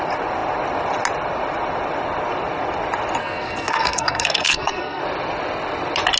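Twigs and brush crackling and scraping against a helmet camera in dense scrub: scattered sharp clicks, a single one about a second in and clusters about four seconds in and near the end, over a steady hiss.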